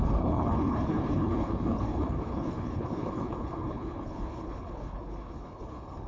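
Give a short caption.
A vehicle passing by.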